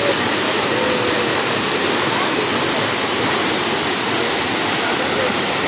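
Waterfall pouring onto rocks close by: a steady, loud, unbroken rush of falling water.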